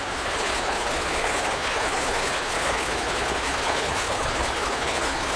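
Rushing water of a small waterfall, a steady even hiss that fades in at the start.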